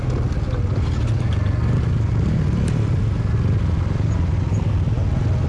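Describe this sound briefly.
Motorcycle engine heard from the rider's seat, revving up and falling back several times as it pulls away and shifts through the gears.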